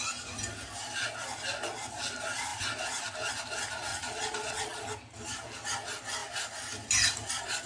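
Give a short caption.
Metal wire whisk scraping and swishing around a pan of milky white sauce in quick repeated strokes, stirred without stopping so that no lumps form as the sauce thickens.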